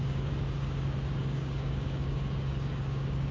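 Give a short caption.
Cabin noise of a Robinson R44 Raven helicopter in flight: its piston engine and rotors running with a steady low drone under a constant hiss, heard from inside the cockpit.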